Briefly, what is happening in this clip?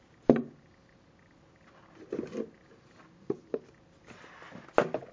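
Objects being handled and set down on a table, among them a cardboard trading-card box.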